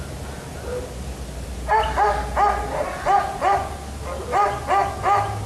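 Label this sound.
dog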